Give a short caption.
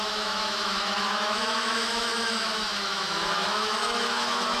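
JJRC X1 quadcopter's brushless motors and propellers whirring in flight, the pitch rising and falling as the throttle is worked.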